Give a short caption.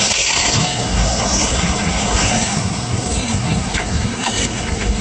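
Motorcycle riding along a road.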